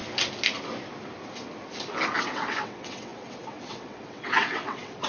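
A blue-nose pit bull puppy and a small dog play-fighting: short noisy scuffles and breaths, with a couple of sharp clicks about half a second in.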